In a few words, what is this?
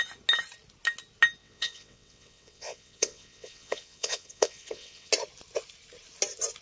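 spatula stirring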